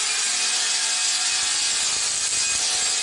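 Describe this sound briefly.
A power tool or machine running steadily, a loud even whirring hiss with a faint high whine.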